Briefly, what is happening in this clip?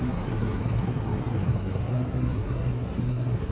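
Steady low engine hum and road noise of a vehicle being driven on city streets, with traffic around it.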